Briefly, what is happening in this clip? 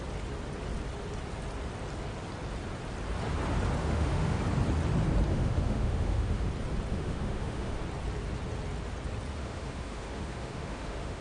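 Steady rain falling.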